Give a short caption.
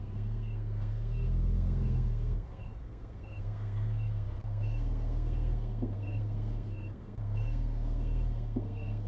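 Bulldozer's diesel engine running under load.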